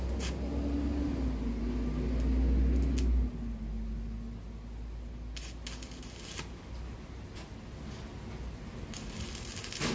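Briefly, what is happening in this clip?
Stick (arc) welding with a welding rod, patching a rusted exhaust pipe: short bursts of arc crackle as the electrode strikes.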